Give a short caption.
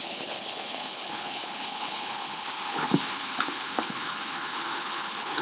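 Carbonated soda poured from a can over a jar full of ice, fizzing with a steady crackling hiss as the bubbles burst. A few sharp clicks from the ice stand out.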